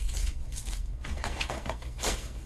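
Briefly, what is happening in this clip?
Foil wrappers of 2021 Bowman Baseball card packs crinkling and rustling as they are lifted out of the cardboard hobby box and stacked, with irregular light knocks, over a low steady hum.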